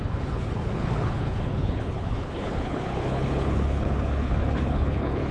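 Riding noise on a motorcycle: wind rushing over the microphone over a steady low engine drone.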